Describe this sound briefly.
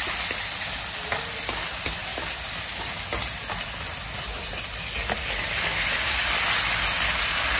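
Minced garlic and spring onion sizzling in hot oil in a wok.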